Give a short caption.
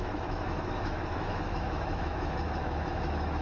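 Case 2090 tractor's six-cylinder diesel engine running steadily just after starting, now that air has been bled out of its newly replaced fuel filters.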